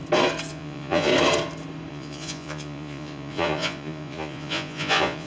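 Kitchen knife knocking and scraping against a skillet and through onion as diced onion is pushed over fish fillets: a handful of separate clinks and scrapes, the sharpest about half a second in.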